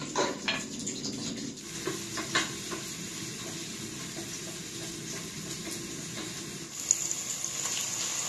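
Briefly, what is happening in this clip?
Sliced onions frying in oil in a pot on a portable gas stove.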